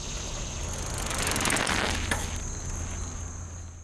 Sound effects > Other mechanisms, engines, machines
Ride by of an old Panasonic (!) 10 speed coasting down a roughly paved road. Recorded by a Tascam X8 in stereo 1 foot off the ground pointing at the pedals; so the bike pans from one side to the other as it passes.